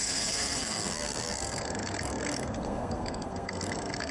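Fishing reel drag clicking as a hooked salmon pulls line off: a fast, high buzz of clicks that slows into separate, irregular clicks about two and a half seconds in.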